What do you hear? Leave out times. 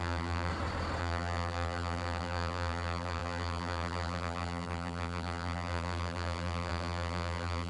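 Caterpillar marine diesel engines running steadily under way, heard from inside the yacht's engine room as a loud, even drone with a thin steady high tone over it.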